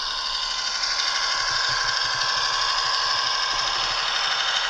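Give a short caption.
A Bachmann OO gauge class 150 model train running, its DCC sound decoder playing diesel railcar engine sound through the model's speaker. Over this comes a continuous wavering squeal from a squeaking wheel, the sign that the wheels need oiling.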